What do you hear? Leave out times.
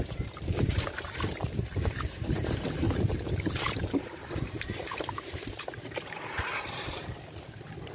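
Wet sand-and-cement chunks crumbling in bare hands, with gritty crackling and crumbs trickling and splashing into a tub of water.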